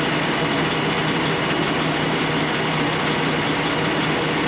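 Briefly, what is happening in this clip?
2022 Kenworth T680's diesel engine idling steadily, heard from under the chassis.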